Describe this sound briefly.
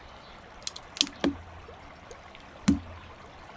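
Plastic building bricks and minifigure parts clicking and snapping together as a set is assembled.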